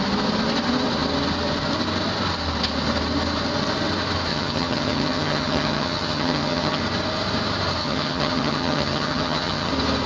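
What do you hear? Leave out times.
A skid steer loader running a loader-mounted bale spreader, its beaters shredding a round bale and throwing the material out. Steady, loud machine noise with a thin whine held through it.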